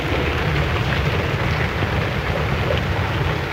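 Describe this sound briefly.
Water trickling and dripping steadily onto a stone Shiva lingam: a faint, continuous patter with small scattered drops.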